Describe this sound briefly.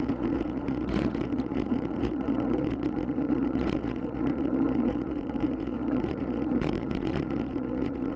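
Riding noise from a camera mounted on a moving bicycle: a steady rumble of wind and tyres on pavement.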